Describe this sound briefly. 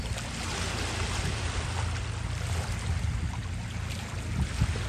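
Sea water washing and lapping against a rocky shore, with a steady low rumble of wind on the microphone.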